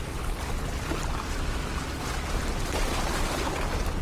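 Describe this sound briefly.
Strong wind buffeting the microphone.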